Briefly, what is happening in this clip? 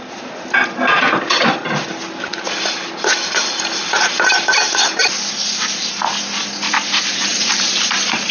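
A metal spoon and a wooden pestle work avocado in a ridged ceramic mortar (suribachi), making a series of separate taps and knocks on the ceramic.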